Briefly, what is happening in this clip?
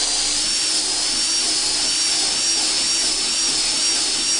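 Power drill with a countersink bit boring into a wooden rail.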